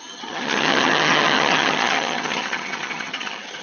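Audience applauding: the clapping swells about half a second in, peaks soon after and slowly dies away.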